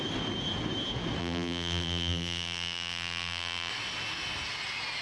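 The jet engines of the Shockwave jet truck running with their afterburners lit: a steady rushing roar under a high turbine whine, which eases slowly lower in pitch from about two seconds in.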